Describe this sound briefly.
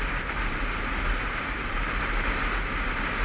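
Steady rush of wind buffeting a helmet camera's microphone on a motorcycle riding at road speed, over a low engine and road rumble.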